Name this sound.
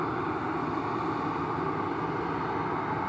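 jet engine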